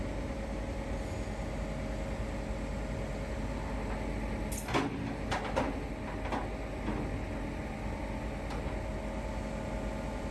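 Tow truck engine idling steadily. About four and a half seconds in, a short string of sharp clanks and clicks comes from the foot of the lowered tilt tray.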